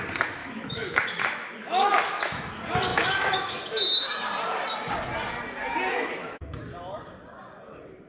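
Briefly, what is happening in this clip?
Live gym sound at a basketball game: a basketball bouncing on the hardwood court again and again, with voices of players and spectators calling out, echoing in the large hall.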